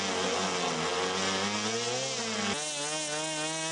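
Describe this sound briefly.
Small model-aircraft engine running.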